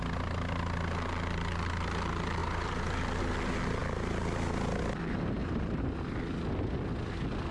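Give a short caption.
Helicopter close by, its rotor and engine running with a steady low beat.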